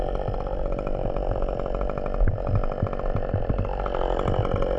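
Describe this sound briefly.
Husqvarna gas chainsaw running.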